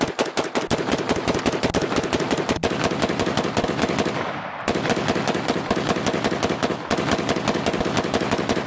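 Rapid semi-automatic rifle fire through a HUXWRX HX QD Ti .30-caliber suppressor, several suppressed shots half a second in long strings, with a short pause just before halfway. The shooting is a 500-round burn-down, firing as quickly as possible.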